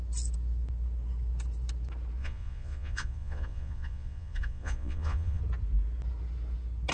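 Light clicks and taps of a diecast model crane truck's small metal and plastic parts being handled, with one louder click about six and a half seconds in, over a low steady hum.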